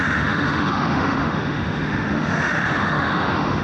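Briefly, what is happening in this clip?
Road traffic.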